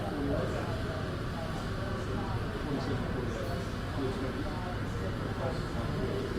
neoscenes: Gate 63 coffee shop
Mascot New South Wales, Australia, 2 December 2010, ~07:00